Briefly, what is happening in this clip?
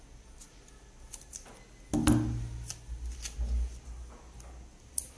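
Scattered light taps, clicks and paper rustles of card-making pieces being handled on a wooden table, with a few louder knocks.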